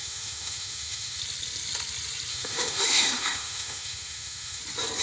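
Fish curry sizzling in an aluminium pot over a wood fire while a metal spoon stirs through it, the fish frying in its oily masala. Steady hiss and crackle, louder for a moment about two and a half seconds in.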